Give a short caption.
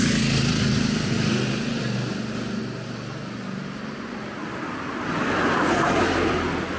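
A motor vehicle passing on the street.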